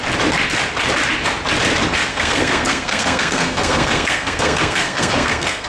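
Many dancers' feet stepping and stamping on a hard tiled floor in a dense, irregular patter of taps and thuds. It cuts off suddenly at the end.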